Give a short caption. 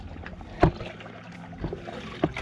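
Water splashing and lapping against a sailboat's hull as a swimmer scrubs the waterline with a sponge, with a few sharp slaps of water.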